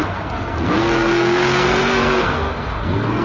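Monster truck's supercharged V8 engine revving hard: the note climbs, holds high for about a second and a half, drops, then revs up again near the end.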